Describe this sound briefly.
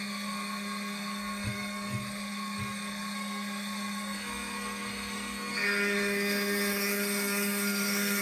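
Milling machine spindle running with a 3 mm end mill plunge-cutting a keyway pocket in a bevel gear's bore: a steady whine over a cutting hiss.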